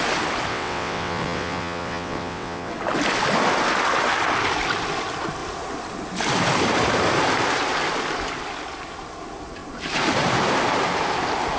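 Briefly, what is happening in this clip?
Ocean surf.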